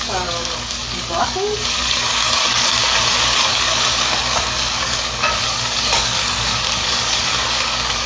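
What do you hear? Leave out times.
Vegetables (baby bok choy, okra, snow peas and broccoli) sizzling in olive oil in a hot stainless-steel skillet, stirred with a wooden spoon, with occasional light clicks of the spoon against the pan.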